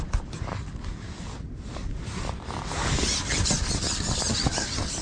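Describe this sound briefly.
Handling noise from a carbon fishing pole being pushed out over the water: a run of light clicks and knocks.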